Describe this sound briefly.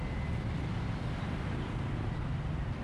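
Steady, deep rumble of road traffic.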